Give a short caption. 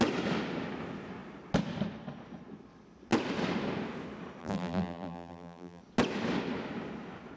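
Mad OX 'Watermelon Moonshine' 7-shot fireworks cake firing.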